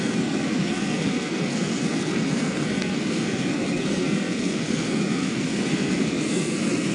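Stadium crowd noise: a steady, even din from a large crowd in the stands, with no single cheer, chant or whistle standing out.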